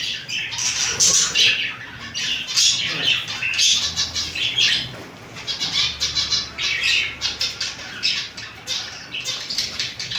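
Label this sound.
budgie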